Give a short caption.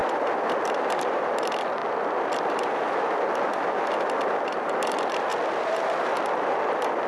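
Steady rush of airflow and motor noise picked up by a camera riding on a flying RC model plane, sprinkled with light crackling ticks.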